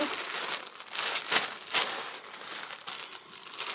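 Clear plastic garment bag crinkling and rustling in irregular crackles as the pink blazer inside it is handled, thinning out near the end.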